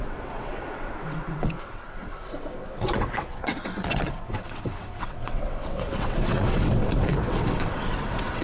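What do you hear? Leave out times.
A pickup truck door is opened and gear is handled, making a string of clicks and knocks over a steady rumble of road traffic.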